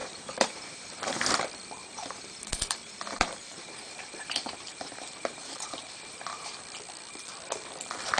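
Crinkling of a foil potato-chip bag and the crunch of chips as a toddler digs in and eats, in scattered short bursts that come thickest near the end.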